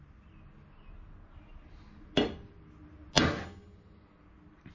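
Center punch striking the cast iron brake rotor through a paper template, marking hole centers for drilling: two sharp metallic snaps about a second apart.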